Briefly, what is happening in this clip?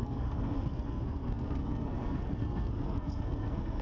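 1981 Cessna 152's Lycoming O-235 four-cylinder engine idling with the propeller turning slowly during the landing rollout, a steady drone.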